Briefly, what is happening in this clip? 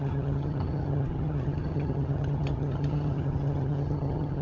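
Inside a moving bus: the diesel engine drones steadily as the bus cruises.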